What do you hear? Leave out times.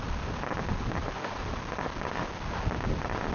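Wind buffeting and handling noise on a handheld camera's microphone: a steady loud rumble with dense crackling throughout.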